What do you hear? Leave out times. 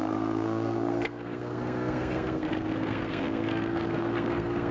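Benelli TNT 125's single-cylinder engine running steadily at speed under wind noise on the helmet microphone.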